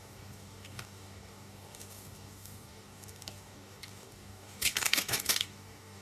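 Hands working lemon halves over raw chicken wings in a plastic tub, giving faint handling taps. About four and a half seconds in comes a brief rattling clatter lasting under a second, over a low steady hum.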